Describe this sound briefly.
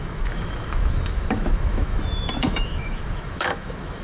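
Metal camp cookware (pots, a mug and a canister) being set down and handled on a wooden slide-out tray: a run of sharp clinks and knocks, about nine, unevenly spaced.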